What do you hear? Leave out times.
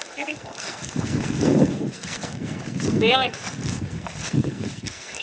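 Footsteps and snapping twigs through dry forest undergrowth, with sharp cracks scattered throughout and several louder swells of brushing and trampling.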